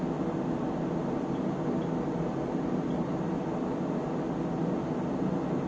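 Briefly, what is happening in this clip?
Cooling fans of an Elgar SW3500A AC power source running steadily: an even whir with a low hum.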